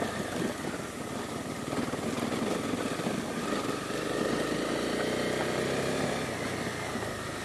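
Honda CB250R's single-cylinder engine running steadily as the motorcycle rolls along a gravel track, heard from a helmet-mounted camera; it gets a little louder for a few seconds past the middle, then eases off.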